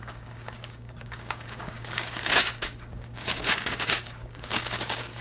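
Pages of a Bible being leafed through: irregular flurries of rustling, crinkling paper, busiest in the middle and near the end, over a steady low hum.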